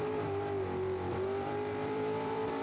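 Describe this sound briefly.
Enhanced gas 4WD pulling truck's engine at full throttle on a pull. The revs dip.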